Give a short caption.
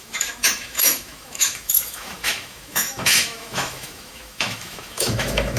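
Metal hand tools being picked up and set down on a wooden workbench.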